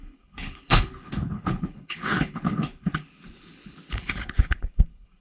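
Handling noise on a workbench: a run of irregular clicks, knocks and rustles, with the sharpest knocks about half a second in and again near the end.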